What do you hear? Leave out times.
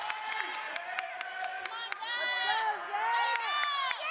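Gym sounds during a wrestling bout: spectators shouting, and wrestling shoes squeaking and scuffing on the mat, with scattered sharp slaps.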